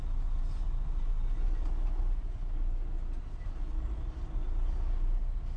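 Semi truck's diesel engine and tyres making a steady low rumble, heard from inside the cab as the truck rolls slowly.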